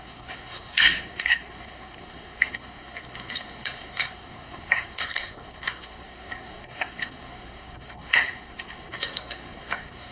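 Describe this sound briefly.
Irregular small metallic clicks and clinks of a 10 mm wrench and small nuts or bolts being worked loose by hand on an air-cooled VW engine.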